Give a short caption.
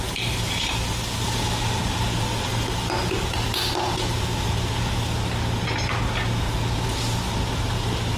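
Chicken in tomato sauce and broth sizzling in a pot on the stove as it heats toward a boil, with a few clinks of a utensil against the pot.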